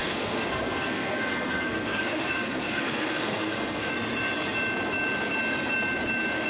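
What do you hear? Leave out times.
Double-stack intermodal container train cars rolling past at close range, a steady noise of steel wheels on rail, with steady high-pitched tones running throughout.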